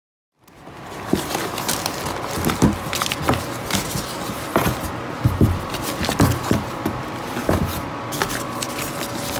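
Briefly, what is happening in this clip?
Rustling and irregular light knocks from a terry-cloth bathrobe being handled close to a phone's microphone, over a faint steady hum.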